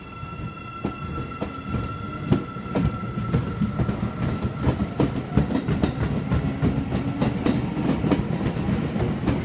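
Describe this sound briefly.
Seibu 9000 series electric train running through the station, its wheels clicking over the rail joints above a low rumble.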